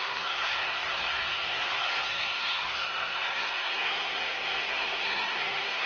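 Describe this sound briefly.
Circular saw running under load as it cuts through a sheet of OSB along a track guide. A steady motor whine sits over the dense noise of the blade chewing through the wood.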